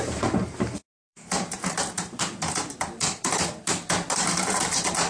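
Rapid typing on a laptop keyboard, a quick run of key clicks starting about a second in.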